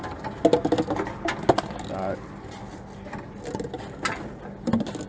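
Tomra reverse vending machine taking in drink containers: a string of sharp clicks and knocks as cans and plastic bottles are handled and pushed into its round intake, over a steady low machine hum.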